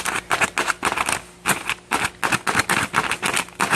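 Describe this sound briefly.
A toothpick is jabbed again and again through a plastic zip-top bag to punch small vent holes, giving quick, sharp crinkling clicks.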